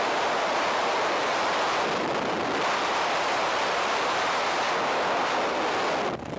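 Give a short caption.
Freefall wind rushing hard over the helmet camera's microphone, a steady loud roar of air.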